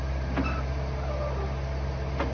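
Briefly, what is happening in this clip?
Terex TSR-50 skid steer's engine running while the machine drives over dirt.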